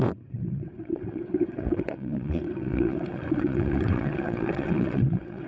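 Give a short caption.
Underwater noise picked up by a camera held below the surface while snorkeling: a muffled, constantly shifting sloshing and gurgling of water moving around the camera.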